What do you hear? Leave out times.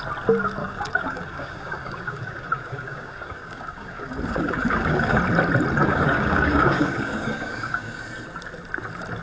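Scuba regulator exhaust heard underwater.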